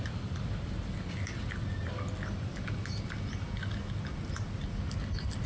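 A puppy chewing a piece of pork bone: scattered small cracks and clicks, irregular throughout, over a low steady rumble.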